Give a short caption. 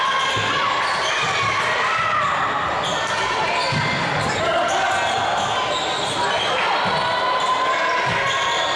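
Basketball dribbled and bouncing on a hardwood gym floor during play, with voices of players and spectators talking and calling out throughout, the whole mix echoing in a large gym.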